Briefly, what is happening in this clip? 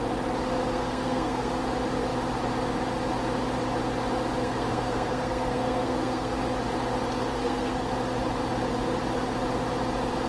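Steady machine hum with a few fixed low tones, like a small fan or motor.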